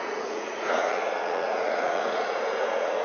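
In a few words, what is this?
hair dryer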